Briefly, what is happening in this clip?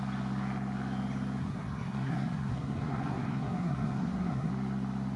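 Tractor engine running steadily under load while pulling a McHale round baler through cut grass, growing slightly fainter as it moves away.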